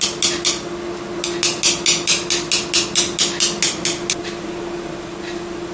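A metal teaspoon tapping in quick sharp clicks. There are four at first, then a steady run of about a dozen at roughly four a second that stops a little over three and a half seconds in.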